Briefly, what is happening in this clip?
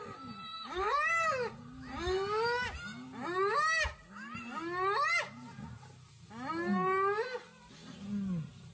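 Spotted hyenas in a fight with a lioness.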